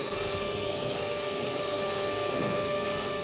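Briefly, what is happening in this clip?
Kolortec beam 5R moving-head light running, its cooling fans giving a steady whir with a constant whine.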